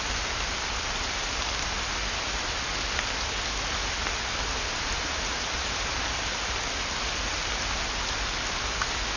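Light rain falling on still water, a steady hiss with scattered ticks of single drops, over a low rumble.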